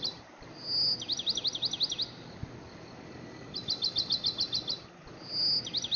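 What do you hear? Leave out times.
Looped birdsong recording.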